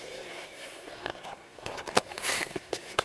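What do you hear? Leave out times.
Slow, irregular footsteps in fresh snow on a forest floor, with scattered small clicks and rustles.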